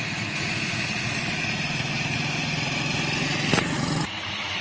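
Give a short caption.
Agricultural spraying drone's rotors humming steadily in flight.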